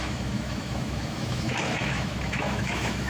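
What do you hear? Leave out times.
Isuzu Elf dump truck's diesel engine running low as the truck crawls over a muddy, rutted track.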